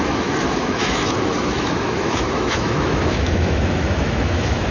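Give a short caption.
Steady rush of river rapids.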